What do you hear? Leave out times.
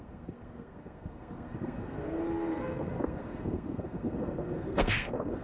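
Steady vehicle and road noise.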